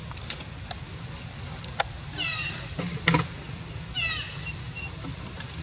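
Long-tailed macaque giving two high, falling squeals about two seconds apart, with scattered clicks and a sharp knock between them.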